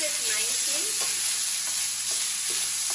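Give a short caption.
Cooked rice frying in hot oil with burnt garlic in a pan, sizzling steadily, while a wooden spatula scrapes and taps as the rice is stirred in.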